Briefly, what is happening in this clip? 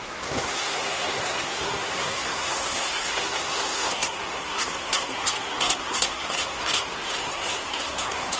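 Water from a hose splashing steadily into a metal wok.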